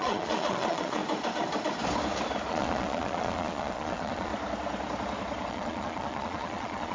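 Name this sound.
diesel engine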